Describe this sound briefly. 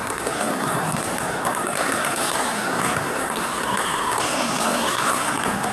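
Table tennis rally: the ball clicking sharply off the bats and the table again and again at an uneven pace.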